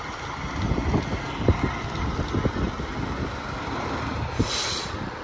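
Diesel engine of an aerial ladder fire truck running as the truck rolls slowly past, with a brief air-brake hiss about four and a half seconds in.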